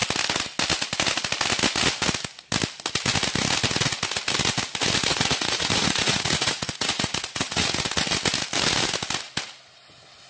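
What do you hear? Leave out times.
Consumer ground fireworks: a fountain hissing steadily.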